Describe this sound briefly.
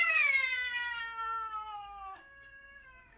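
A cat yowling in a series of long drawn-out calls, each sliding slowly down in pitch.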